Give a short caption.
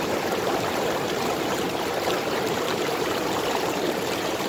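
Shallow rocky creek rushing over stones.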